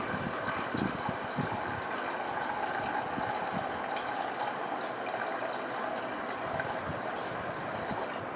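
A thin stream of water from a small pumped water dispenser pours into a stainless steel saucepan, over the steady hum of the dispenser's pump. The flow cuts off near the end.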